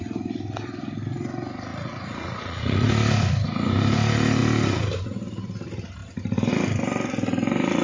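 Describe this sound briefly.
ATV (quad bike) engines running, their pitch rising and falling as they rev.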